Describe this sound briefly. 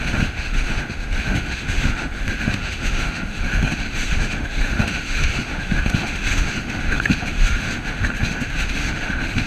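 Rumbling wind and handling noise on a camera carried by someone walking, with a steady hiss over it.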